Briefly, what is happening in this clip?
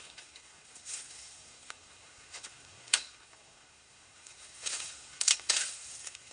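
Dry dead branches and twigs snapping and crackling as they are pulled and broken off by hand.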